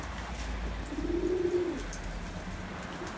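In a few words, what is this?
pigeon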